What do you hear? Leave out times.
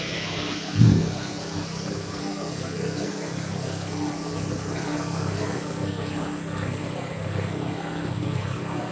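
Steady hiss of blowing air with a low hum under it, from a hot air rework station running at the bench.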